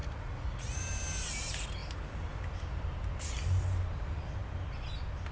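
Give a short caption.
Electric precision screwdriver driving screws in several short runs, its small motor whirring up in pitch each time.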